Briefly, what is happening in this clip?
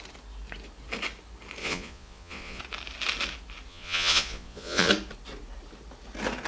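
Short, irregular crinkling and crunching handling sounds as quail eggs are set into bird sand inside a homemade plastic water-bottle incubator.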